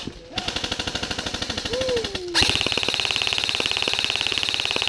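Airsoft electric rifle firing on full auto: a rapid, even rattle of shots in bursts, broken briefly just after the start and again about two and a half seconds in, then a louder continuous burst.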